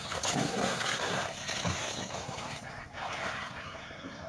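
Water splashing as a boy plunges into a pond and goes under. A long steady call follows faintly in the background.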